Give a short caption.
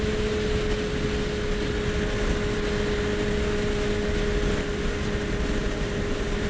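Honda CBR 650R's inline-four engine running at a steady cruising speed under a constant rush of wind.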